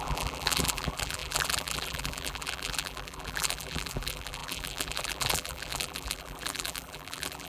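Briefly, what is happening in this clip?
Rattling and clattering of a bicycle ridden over paving and cobblestones: many short irregular clicks over a low rumble of wind on the microphone.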